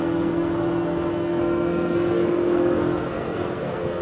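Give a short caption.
A Ferrari V8 race car's engine heard from inside the cockpit at racing speed.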